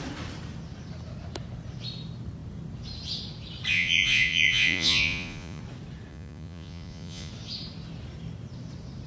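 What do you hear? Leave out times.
Caged quail calling: soft, scattered short high chirps.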